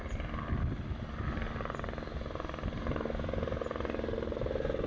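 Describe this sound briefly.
Helicopter approaching and passing low overhead.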